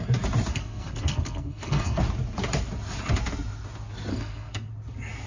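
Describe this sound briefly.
Thin wall panel being pushed and shifted into place against a wall: scattered light knocks, taps and scraping as the board bumps and rubs on the wall and frame.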